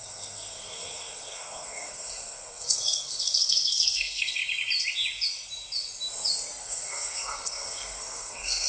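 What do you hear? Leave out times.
Songbirds chirping, in repeated spells of rapid high trills that fall in pitch, over a soft steady hiss.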